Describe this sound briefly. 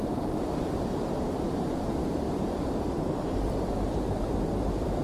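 Steady wind noise buffeting the microphone over water lapping against a small fishing boat's hull.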